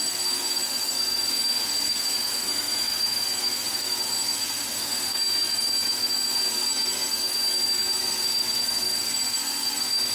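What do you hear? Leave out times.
Cockpit audio of a Cessna T206 in its climb-out after takeoff: a steady hiss with a constant high-pitched whine, the engine heard only as a faint low drone.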